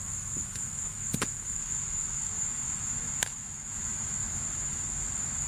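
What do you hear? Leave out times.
Steady, high-pitched chorus of crickets, with a few sharp pops in between.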